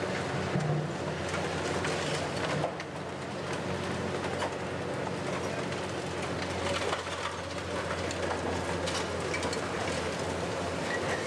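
Hitachi 870 long-reach demolition excavator running steadily while its demolition tool breaks concrete from the building, with repeated cracking and clattering of falling rubble over the engine drone.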